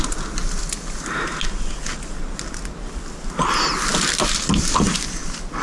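A long thin metal rod probing through a small drilled hole in a gun safe door: faint, scattered clicks and light scrapes, with a few sharper ticks close together past the middle.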